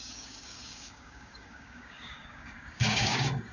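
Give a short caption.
Aerosol brake cleaner sprayed in three hissing bursts.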